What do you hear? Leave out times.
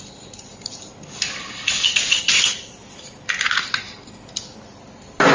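Cleaning spray hissing in short bursts onto a freshly soldered circuit board to clean it after soldering.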